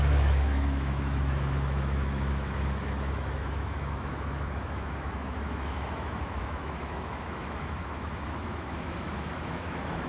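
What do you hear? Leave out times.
Road traffic: motor vehicles running with a steady low rumble, two of them passing louder.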